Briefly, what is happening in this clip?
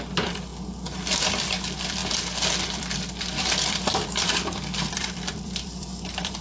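Raw rice sizzling as it toasts in a pot.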